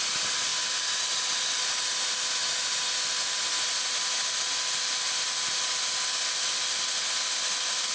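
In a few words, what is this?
electric drill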